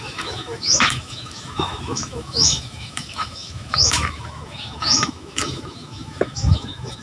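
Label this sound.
bird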